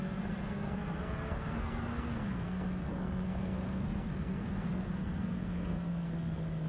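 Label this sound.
motorcycle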